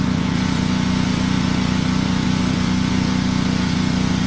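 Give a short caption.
An engine running steadily at an unchanging speed, a constant drone.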